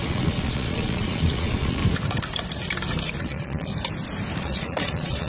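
Onions frying in oil with a steady sizzle; about one and a half seconds in this gives way to a metal spoon scraping and tapping in a metal bowl, with scattered wet clicks and drips.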